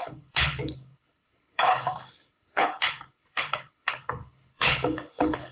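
Wooden rolling pin knocking and rolling on a round metal rolling board as dough is rolled out. Irregular sharp knocks, with one longer scraping roll about two seconds in.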